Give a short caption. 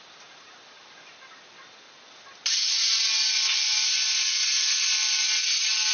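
Woodworking on door trim: rubbing and scattered knocks and taps as the casing strips are handled and fitted, broken by two loud, steady bursts of a power tool running.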